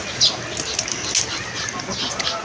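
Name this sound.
birds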